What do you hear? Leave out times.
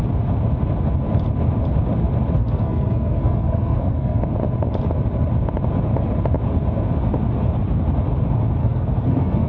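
Shanghai Maglev train running at high speed, heard from inside the passenger cabin: a steady, loud low rumble of air and body noise, with a faint whine above it that sinks slowly in pitch.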